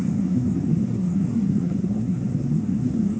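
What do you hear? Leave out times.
Steady low rush of a waterfall and fast river water pouring over the falls.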